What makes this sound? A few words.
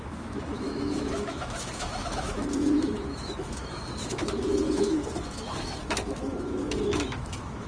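pigeon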